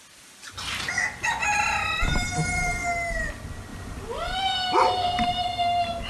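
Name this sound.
rooster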